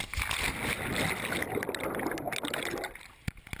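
Rushing, splashing pool water around a rider and an action camera as they shoot off the end of a water slide into the pool. The churning is loud and busy for about three seconds, then dies down, with a couple of sharp knocks near the end.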